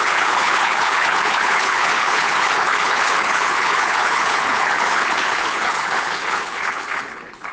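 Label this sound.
applause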